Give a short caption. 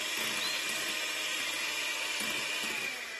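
Electric hand mixer whipping egg whites and sugar into meringue in a glass bowl. It runs steadily in three stretches, each winding down in pitch as it is switched off, with short pauses between them holding a few light clicks.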